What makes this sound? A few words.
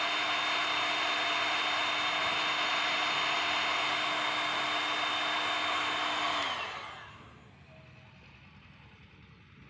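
heat gun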